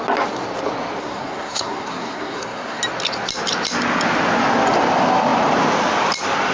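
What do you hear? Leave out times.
Sharp metallic clicks and clacks from a brass-handled Higonokami folding knife being handled, its loose blade knocking at the rivet pivot. The clicks are scattered, some in quick clusters.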